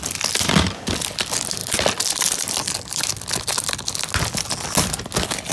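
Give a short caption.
Plastic packaging being torn open and crinkled by hand, in a run of irregular sharp crackles.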